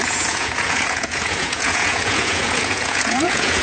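Crumpled packing paper crinkling and rustling in a steady run of crackles as a figurine is unwrapped by hand.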